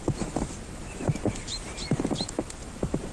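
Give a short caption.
Footsteps crunching in snow.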